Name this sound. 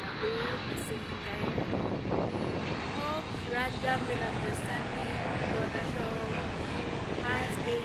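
rumble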